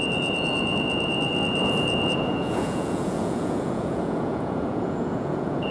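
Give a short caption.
Madrid Metro line 3 train in the station, with a steady rumble throughout.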